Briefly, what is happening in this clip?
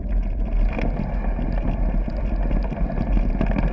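Mountain bike riding along a gravel forest trail, heard from a camera carried on the bike or rider: steady wind rumble on the microphone, tyres crunching on gravel, and the bike rattling and clicking over bumps.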